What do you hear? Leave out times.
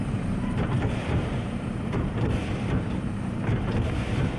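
Mack automated side-loader garbage truck working at the curb: its diesel engine and hydraulics run steadily while the arm lifts and tips a wheeled trash cart, with air-brake hisses and clunks along the way.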